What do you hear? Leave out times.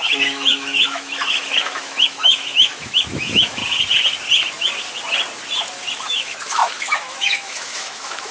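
A flock of ducklings peeping, a rapid, continuous high chattering of many short calls.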